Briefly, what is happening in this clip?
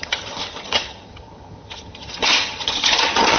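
Crinkling and rustling of the thin protective wrap as it is pulled off a new iMac keyboard.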